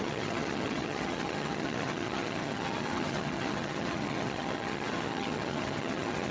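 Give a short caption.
Loud, steady din of sugar mill machinery, an even roar from the conveyor carrying crushed cane fibre (bagasse), with a faint whine that comes and goes.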